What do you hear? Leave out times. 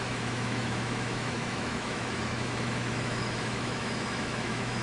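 Steady low electrical hum under an even fan-like hiss from the running test equipment.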